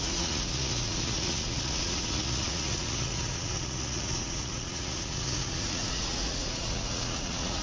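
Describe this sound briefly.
Jeep Cherokee XJ's engine idling steadily, with a constant high hiss over it.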